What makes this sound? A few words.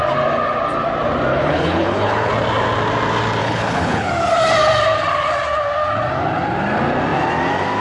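drift car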